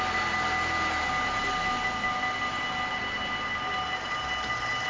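Level-crossing warning bells ringing steadily while the half-barriers rise, signalling that the crossing is clearing after the train has passed; they cut off just at the end. A waiting car's engine runs low underneath, louder near the end.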